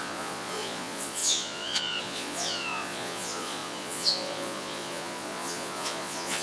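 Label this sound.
bird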